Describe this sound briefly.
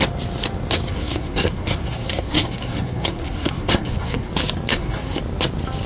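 A deck of tarot cards being shuffled by hand.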